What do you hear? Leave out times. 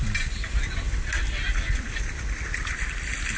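Fishing boat under way: a steady low engine and wind rumble on the microphone.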